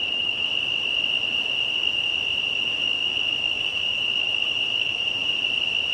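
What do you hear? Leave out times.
Crickets trilling in one faint, steady, unbroken high-pitched drone.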